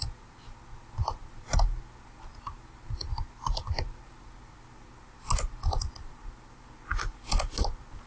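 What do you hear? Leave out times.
Computer keyboard typing: scattered key clicks in short irregular runs with pauses between them.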